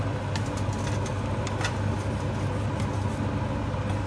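A steady low hum, like a running motor or fan, with a few faint light clicks scattered through it.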